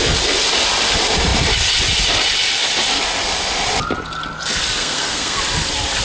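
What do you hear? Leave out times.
Garden-hose spray nozzle jetting water onto a grimy diesel intake manifold in a plastic tub, rinsing off oven-cleaner foam, with water splashing into the tub: a steady hiss.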